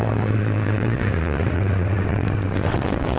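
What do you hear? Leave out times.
Kawasaki Z750S's inline-four engine running as the motorcycle is ridden.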